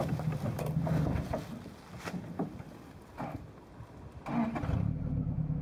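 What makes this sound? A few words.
pickup truck engine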